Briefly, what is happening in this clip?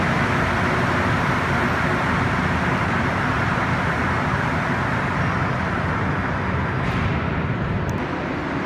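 Montreal Metro rubber-tyred trains entering stations: a steady running rumble and hiss.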